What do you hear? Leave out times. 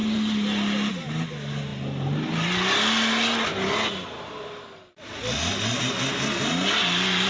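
Nissan Patrol off-roader's engine revving hard in repeated surges as it claws up a deep mud trench.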